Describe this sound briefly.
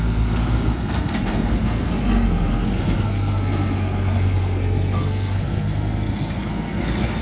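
Diesel engine of heavy earthmoving machinery running steadily with a low drone.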